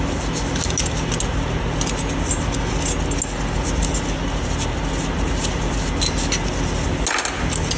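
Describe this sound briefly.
Steel-on-steel tapping and knocking as a new u-joint bearing cap is worked into a truck driveshaft yoke.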